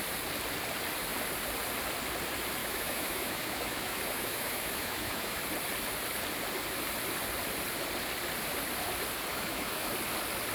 Balian River., Xizhi Dist. - Stream of sound
Stream of sound
Sony PCD D50
Xizhi District, New Taipei City, Taiwan, 16 July